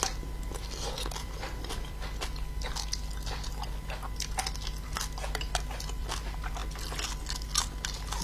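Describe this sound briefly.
Close-miked chewing of spicy braised fish pieces, with many small wet mouth clicks and smacks throughout, over a steady low hum.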